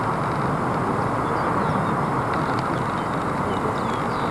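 Steady, distant jet noise from the Embraer KC-390's two turbofan engines as it flies low past, heard as an even hiss, with small birds chirping faintly over it.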